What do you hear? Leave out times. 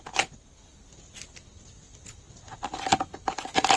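Thin plastic chocolate-bar mold crackling and clicking as it is flexed and the soft bars peel out of it onto slime, in scattered short bursts with quiet gaps between.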